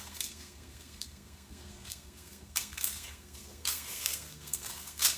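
Hard-shell taco crunching as it is bitten and chewed: a handful of short, sharp crunches spread through, the strongest near the end, over a low steady hum.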